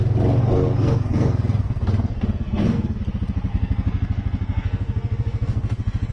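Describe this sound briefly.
Honda Rubicon 520 ATV's single-cylinder engine running hard through a mud trail.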